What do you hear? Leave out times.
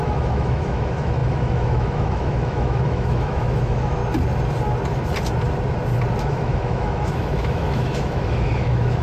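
Steady low hum and rumble inside a JR 383 series express train car standing at a station.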